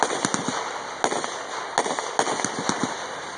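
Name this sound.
fireworks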